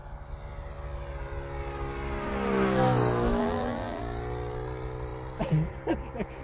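Saito FA-125 four-stroke glow engine of a large radio-control P-40 model passing overhead. The engine note swells to its loudest about three seconds in, then drops in pitch and fades as the plane goes by.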